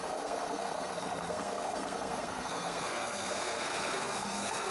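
A workshop power tool's motor running steadily.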